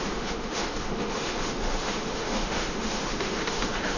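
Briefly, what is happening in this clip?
Honeybees buzzing steadily around hives, with the scattered crunch of footsteps on dry leaves.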